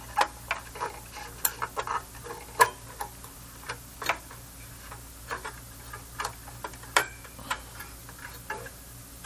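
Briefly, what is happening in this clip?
Irregular small clicks and taps of hand tools and small parts being handled inside an amplifier chassis during repair work, over a steady low hum.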